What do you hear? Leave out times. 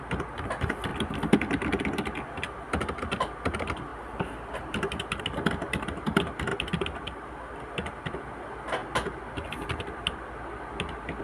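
Typing on a typewriter-style keyboard with round keycaps.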